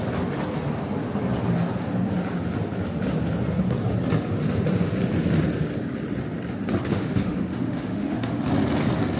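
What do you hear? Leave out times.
Outdoor street ambience.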